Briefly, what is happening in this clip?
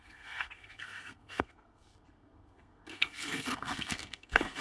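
Packaging being handled.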